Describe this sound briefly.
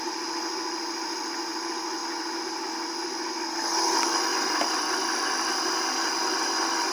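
Baldor 7.5 hp three-phase electric motor running at about 800 rpm on an undersized Mitsubishi variable-frequency drive, a steady electrical whine with several held tones.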